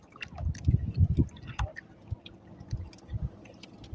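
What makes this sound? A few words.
water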